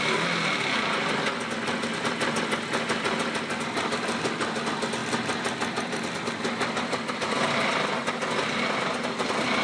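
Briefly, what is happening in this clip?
1996 TigerShark Montego personal watercraft's two-stroke twin engine, cold-started on choke.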